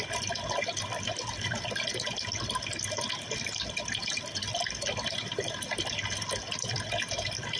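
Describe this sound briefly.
Aquarium water trickling and splashing steadily, a dense patter of small drips.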